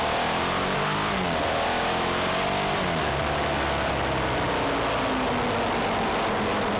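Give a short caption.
Vehicle engine and road noise heard from a moving vehicle in traffic. The engine note rises and falls several times as the vehicle speeds up and slows, over a steady loud rush.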